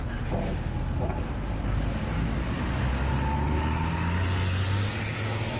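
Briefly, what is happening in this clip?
Road traffic noise.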